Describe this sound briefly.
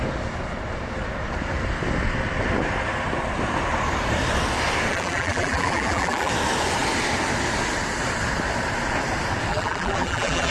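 A freight train of tank wagons hauled by a diesel locomotive rolling slowly past, a steady rumble of wheels on rail.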